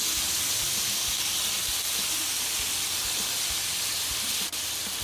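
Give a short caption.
Mutton liver pieces sizzling steadily in oil on an iron tawa over a medium flame.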